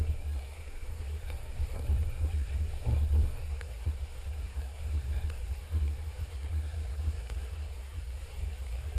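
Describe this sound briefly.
Low, uneven rumble of a Jeep driving slowly along a rough dirt trail, picked up by a camera on its hood, with wind buffeting the microphone.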